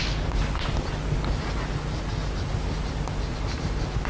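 Chalk writing on a blackboard: faint scratching strokes with a few sharp taps as the chalk strikes the board, the loudest just after the start.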